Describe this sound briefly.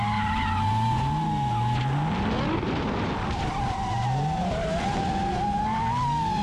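FPV drone motors whining, the pitch bending up and down with throttle, over a drift car's engine revving up and down repeatedly and its tyres skidding as it slides.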